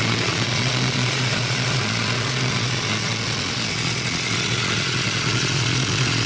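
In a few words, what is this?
motorcycle engine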